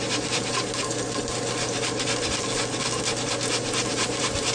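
Fresh ginger rasped on a microplane grater in quick, repeated scraping strokes, faint. Under it runs a steady faint hiss from the pot frying garlic in oil.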